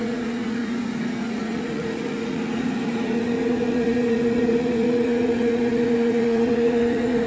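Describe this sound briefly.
Roborock S5 robot vacuum running on carpet during a spot clean, on what is believed to be its normal (medium) suction setting: a steady motor hum over a hiss of suction.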